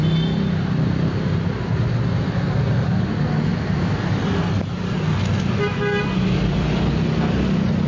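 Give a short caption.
Outdoor crowd chatter mixed with road traffic noise.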